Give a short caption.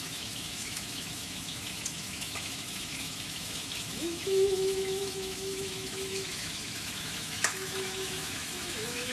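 A whole fish frying in oil in a frying pan.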